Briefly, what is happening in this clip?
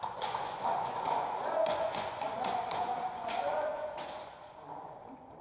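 Airsoft guns firing in an indoor arena.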